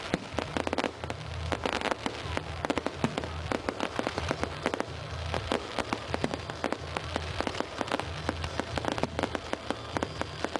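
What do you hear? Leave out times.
Firework display in full barrage: a continuous, dense crackle of many rapid pops and bangs.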